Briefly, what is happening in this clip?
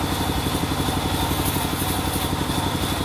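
Large sawmill band saw running steadily with its blade cutting lengthwise through a log.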